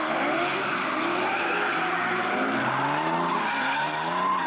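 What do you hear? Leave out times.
BMW drift cars revving hard, their engine notes rising and falling as they slide, over a steady tyre squeal.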